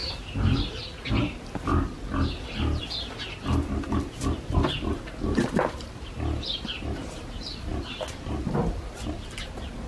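Low animal grunts repeating about twice a second, with high bird chirps over them.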